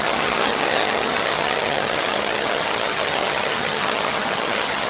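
Steady rushing noise of water being churned and splashed in a pool by water polo players.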